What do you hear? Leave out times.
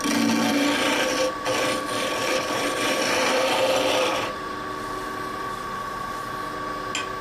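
Skew chisel cutting a spinning wooden spindle on a lathe: a dozen or more short cutting passes with brief pauses between, over the steady hum of the running lathe.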